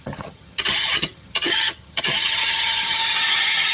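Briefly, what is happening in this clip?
Canon flatbed scanner's carriage motor running a colour scan: a few short stop-start whirs.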